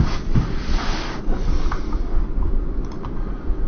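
Plastic shrink wrap crinkling as it is torn and pulled off a cardboard trading-card box, with a thump just at the start. The crinkling stops about one and a half seconds in, leaving a few light taps as the box is handled and set down.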